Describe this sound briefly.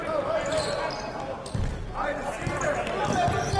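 Futsal ball being kicked and bouncing on a sports-hall floor, with players' shouts and calls echoing through the hall.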